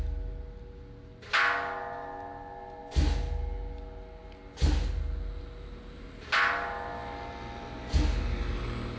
聖福宮, Zhongli Dist. - Bells and drums
In the square of the temple, Bells and drums, traffic sound